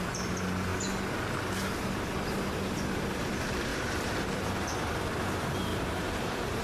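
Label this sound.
vehicle engine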